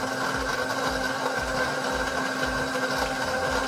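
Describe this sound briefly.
Britânia BLQ1280P 1150-watt blender running on its pulse (ice) setting, crushing ice in pineapple juice.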